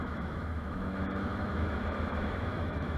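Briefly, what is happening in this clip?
Motorcycle engine under way.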